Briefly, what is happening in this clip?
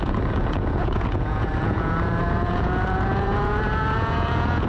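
Onboard sound of a Division 1 superkart's 250cc two-stroke racing engine at speed, its note climbing in steps as it pulls up through the gears, holding high.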